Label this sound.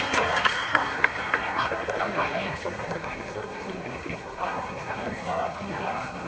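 scoring machine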